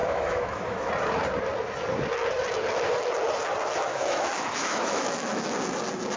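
Jet engine noise from a Dassault Rafale's twin engines as the fighter flies a low display pass. The noise rises sharply at the start and stays loud, with a few crackles past the middle, then eases near the end.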